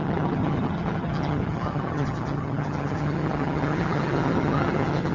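Steady street traffic noise with a low vehicle engine hum.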